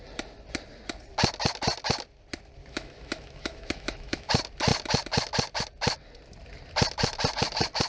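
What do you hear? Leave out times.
Airsoft rifles firing in short rapid bursts of sharp clicking shots, again and again.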